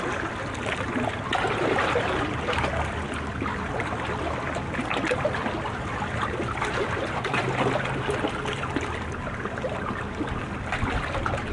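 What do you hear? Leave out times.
Water splashing in a steady wash, with many scattered sharper splashes, from sprint canoes' paddles and hulls cutting through the water.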